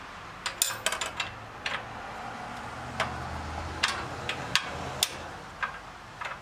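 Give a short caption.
Sharp metallic clinks and clicks of a box wrench being fitted and turned on an engine's oil drain plug, dozens of them at irregular intervals.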